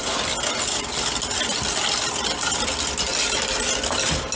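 Wire whisk stirring melted chocolate into a beaten egg and sugar mixture in a glass bowl: faint soft swishing with light scattered clicks of the whisk against the bowl.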